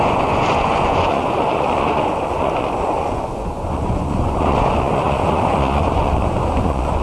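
Wind rushing over the microphone of a camera worn by a snowboarder riding down a groomed slope, a steady rumbling hiss mixed with the board's sliding on the snow, swelling a little about four seconds in.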